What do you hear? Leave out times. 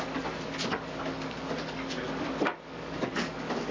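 Wooden ribs and MDF boards knocking, clattering and sliding as they are handled and fitted together, over a steady low hum.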